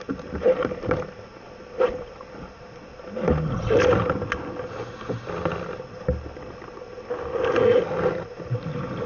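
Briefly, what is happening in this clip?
Underwater sound of a scuba diver's breathing.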